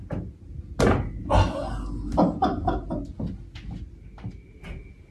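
A series of light knocks and thuds, the loudest about half a second in, as a tossed visor strikes and catches on the bar of a home gym's dip station.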